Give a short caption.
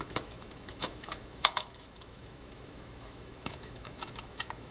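Clicks and knocks of a dome camera's mounting plate being fitted onto the camera body and the assembly being handled.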